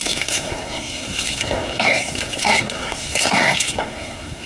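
Three short, harsh vocal bursts a little under a second apart, about two seconds in, then at two and a half and at three and a half seconds.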